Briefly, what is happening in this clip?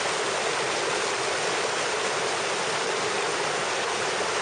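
The River Heddon, a shallow river, rushing and splashing over pebbles and boulders in small cascades: a steady rush of running water.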